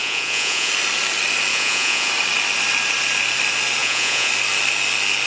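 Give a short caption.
Small hand polisher's electric motor running steadily with a high-pitched whine, its foam pad polishing a plastic car headlight lens.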